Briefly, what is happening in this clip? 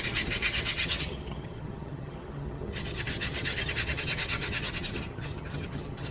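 A big flat brush laden with ink scratching across paper in quick, repeated hatching strokes.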